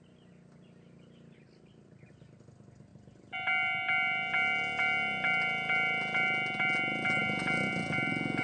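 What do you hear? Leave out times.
Small birds chirping over a faint low rumble.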